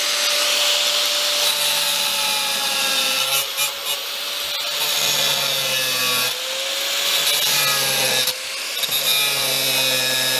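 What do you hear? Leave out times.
Electric angle grinder with a cut-off disc cutting into a metal stock pot: a steady high motor whine over the hiss of the disc on metal.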